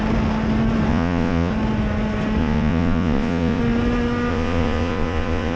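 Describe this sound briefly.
Dirt-track race car engine heard from inside the car at racing speed.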